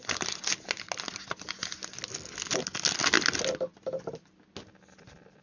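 A trading card pack's wrapper being torn open and crinkled by hand: a dense crackle that lasts about three and a half seconds, loudest just before it stops abruptly, followed by a few faint handling clicks.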